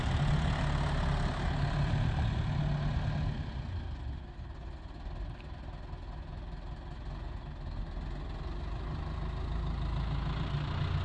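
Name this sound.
tractor engine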